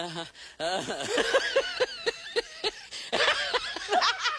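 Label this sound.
laughter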